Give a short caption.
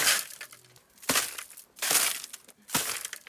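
Scraping of a tool working wet concrete around a perforated drain pipe.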